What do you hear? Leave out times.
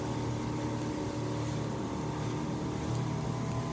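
Motorboat engine running steadily at towing speed, pulling tubes through the water, with a rush of water and wind. Its engine tones shift slightly in pitch a few times.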